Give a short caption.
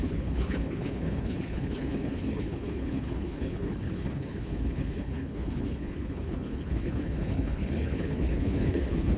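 Freight cars of a passing train rolling by close at hand: a steady rumble of steel wheels on rail.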